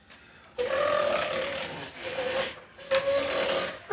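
A person's voice making a long, rough, wordless sound on one steady pitch starting about a second in, then a second shorter one near the end.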